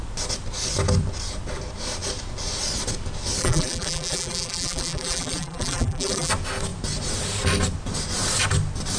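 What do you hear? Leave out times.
Stick charcoal scratching and rubbing across medium-surface drawing paper in quick, irregular strokes, a few of them louder than the rest.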